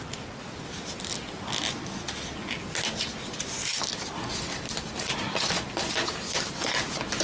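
A folded paper checklist leaflet being handled and opened out: faint, scattered rustles and light clicks, with a couple of sharper ones around three and four seconds in.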